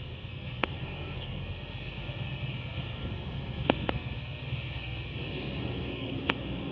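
Low, steady rumble of a heavy diesel engine, growing slightly louder, with a few short sharp metallic clicks.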